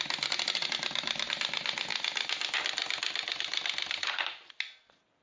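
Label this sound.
clicking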